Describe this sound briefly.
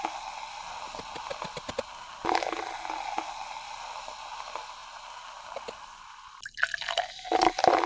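Date palm sap poured from a pot through a plastic funnel into a plastic jerry can, a steady splashing, gurgling stream.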